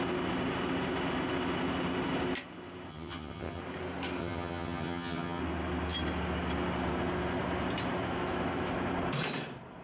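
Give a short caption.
Hand hammer striking a billhook blade forged from a car leaf spring on a steel anvil.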